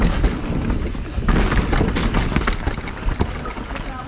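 Norco Sight mountain bike rolling down a dirt trail: tyre noise over dirt and roots with irregular small knocks and rattles from the bike, over a steady wind rumble on the microphone.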